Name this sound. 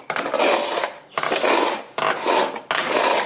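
wall scraping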